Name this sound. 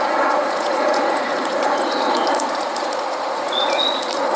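fountain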